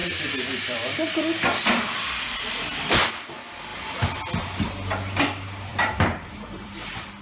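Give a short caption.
Air hissing steadily out of a car tyre as it is let down on a tyre changer.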